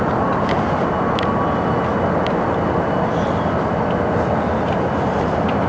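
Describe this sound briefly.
Diesel-electric locomotive engine running as the locomotive moves a cut of tank cars, with a steady low rumble.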